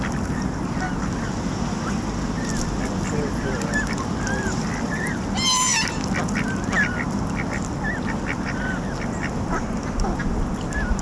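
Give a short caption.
Canada geese honking and calling at intervals, fairly faint, over a steady low background noise.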